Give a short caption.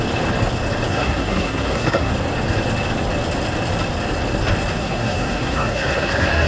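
High-speed fabric roll-up door (Speedor Super) working.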